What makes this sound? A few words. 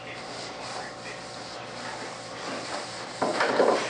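cloth rubbing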